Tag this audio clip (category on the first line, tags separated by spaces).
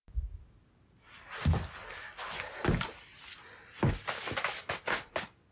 Sound effects > Human sounds and actions
collapse crash drop dropping fall falls floor flooring ground impact slide-whistle swoon thud tumble wooden